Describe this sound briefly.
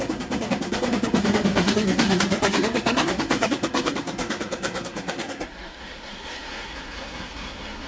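Steam locomotives passing under power, their exhaust a rapid run of beats.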